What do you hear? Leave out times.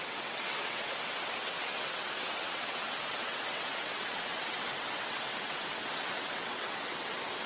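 Fukiware Falls, a wide curtain waterfall, pouring heavily over its rock ledge: a loud, steady, unbroken rush of falling water.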